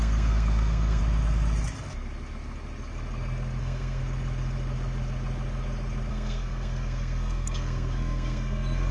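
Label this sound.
engine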